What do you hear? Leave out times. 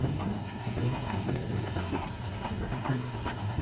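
BR Standard Class 4 2-6-0 steam locomotive moving slowly: steam hissing, with irregular clanks and knocks from its motion and wheels.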